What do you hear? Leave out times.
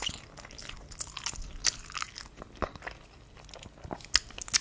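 Close-miked mouth sounds of a person chewing and biting soft wurstel (frankfurter sausage), a continuous run of irregular moist clicks and smacks with a few louder bites.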